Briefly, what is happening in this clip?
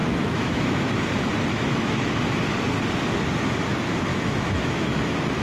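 Ocean surf breaking on a rocky shore.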